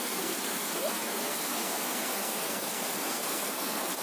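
Steady rushing of river water, an even hiss that holds the same level throughout.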